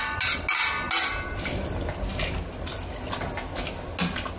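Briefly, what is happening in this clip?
A ladle knocking and scraping against a stainless steel pot while stirring celery into boiling soup.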